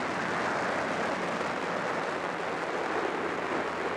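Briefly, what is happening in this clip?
Steady wind rush over the microphone of a camera on a moving motorcycle, with the low, even drone of a Honda Rebel 250's parallel-twin engine underneath as it rides along at a constant pace.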